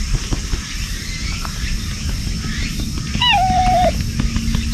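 A domestic cat meows once about three and a half seconds in, a short call that dips and then holds level. A second meow begins right at the end.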